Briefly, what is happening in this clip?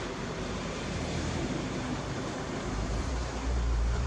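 Engine of a passing motor vehicle.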